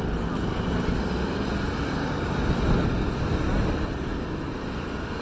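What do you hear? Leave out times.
Low, steady rumble of diesel road-construction machinery, the asphalt rollers at work, mixed with wind buffeting the microphone.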